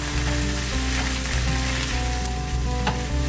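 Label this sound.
frying pan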